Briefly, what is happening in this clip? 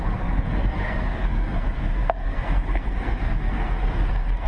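Action-camera audio from a mountain bike ride over a rough grass and gravel track: steady wind rumble on the microphone with constant rattling and clicks from the bumps.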